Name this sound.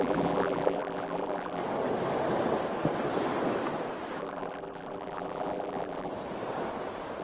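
sea waves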